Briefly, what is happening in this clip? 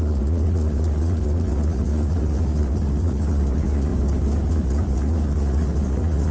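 1971 Dodge Dart's 451 stroker big-block V8 idling steadily through its new custom exhaust, low-pitched and even with no revving. The owner suspects a small exhaust leak at a header gasket on this engine.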